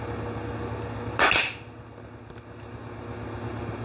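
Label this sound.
staple gun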